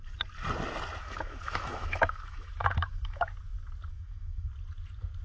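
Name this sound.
water splashing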